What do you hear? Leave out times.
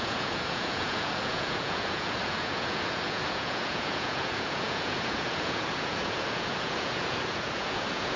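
Steady, unbroken rush of falling water, as from a waterfall.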